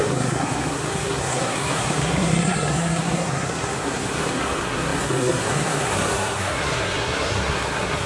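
Steady low hum of motor-vehicle traffic.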